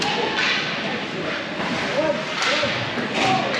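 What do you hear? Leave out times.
Hockey sticks and the puck knocking on the ice and boards during play.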